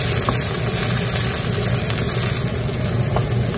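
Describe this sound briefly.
Chopped white leek and aromatics sizzling in hot oil in a seasoned frying pan, stirred with a wooden spatula that clicks and scrapes against the pan.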